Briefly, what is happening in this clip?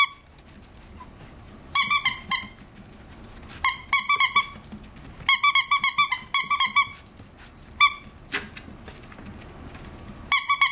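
A plush toy's squeaker squeezed by hand, giving short high squeaks all at the same pitch.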